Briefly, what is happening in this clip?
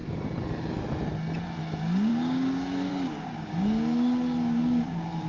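Sped-up road recording of a vehicle engine.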